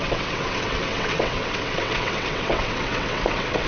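Sliced onions sizzling in hot olive oil in a stainless-steel pot: a steady frying hiss as the onions start to sweat. A metal spoon stirring them clinks lightly against the pot a few times.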